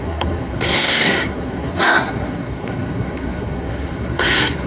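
A person's audible breaths and sniffs from someone upset and near tears: a longer intake of breath about half a second in, then two short sniffs.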